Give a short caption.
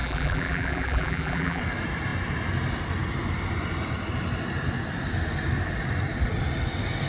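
Airbus A320neo jet airliner at takeoff thrust.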